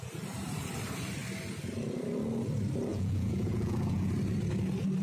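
Engine of a motor vehicle passing close by, growing louder over the first two seconds and holding loud before falling away at the end.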